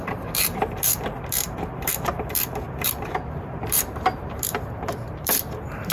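Ratchet wrench clicking about twice half a second in short back-and-forth strokes as it turns a 5 mm ball-end hex bit on a flexible extension, backing out a loosened diverter-valve bolt.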